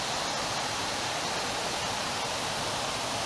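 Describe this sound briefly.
Waterfall pouring: a steady, unbroken rush of falling water.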